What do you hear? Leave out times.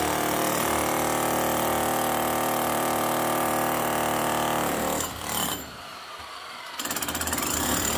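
Electric demolition hammer with a pointed chisel bit hammering into concrete, chipping it away.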